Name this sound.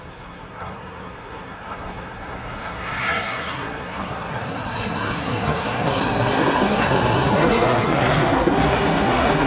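steam train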